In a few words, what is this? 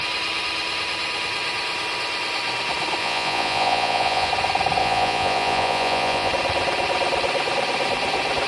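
drill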